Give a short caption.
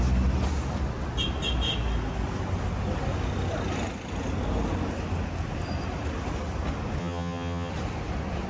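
Road traffic with buses and cars passing, a steady low rumble that swells and fades.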